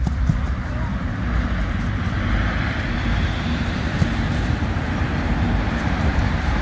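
Steady outdoor rumble and hiss, with faint, irregular footfalls of a runner's studded boots on grass.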